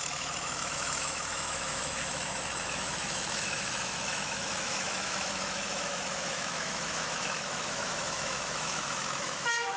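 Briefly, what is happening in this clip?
Diesel-hauled train of Class 31 and Class 66 locomotives running loudly on the line.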